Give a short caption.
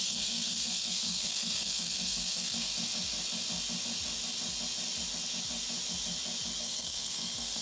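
Handheld fibre laser welder with wire feed laying a continuous weld: a loud, steady hiss with a faint, evenly pulsing hum underneath.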